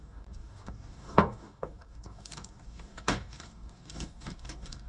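Rotten wood framing around a stripped trailer's window opening being pulled and knocked at by a gloved hand: two sharp knocks about two seconds apart, with lighter clicks and crackles of loose wood between them.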